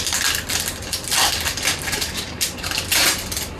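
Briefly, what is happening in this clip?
A trading card pack's foil wrapper crinkling and crackling as it is torn open by hand.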